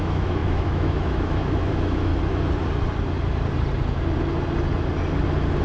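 A small motorbike engine running steadily while riding along a street, with road and wind noise as a continuous low drone.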